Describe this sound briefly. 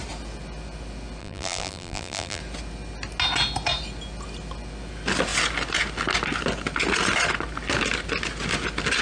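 Irregular clicks, taps and scraping of metal parts being handled as a chainsaw cylinder is slid down over the piston, held in a piston ring compressor, and set onto the crankcase.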